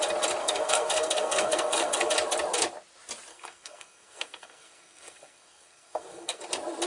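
Singer electric sewing machine stitching through thick padded fabric in a fast, even run of needle strokes. It stops about two and a half seconds in and starts stitching again about three seconds later.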